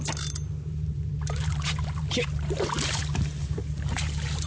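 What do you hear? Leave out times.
Hooked redfish (red drum) splashing and thrashing at the water's surface beside a boat, in short bursts of splashing over a steady low hum.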